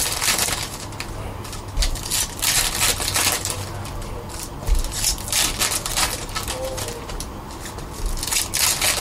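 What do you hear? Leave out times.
Foil wrappers of trading-card packs being torn open and crinkled, with cards sliding against each other as a stack is handled.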